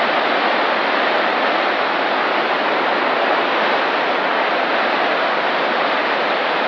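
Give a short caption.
Ocean surf washing along a rocky shore, heard as a steady, even rush of water with no separate wave breaks standing out.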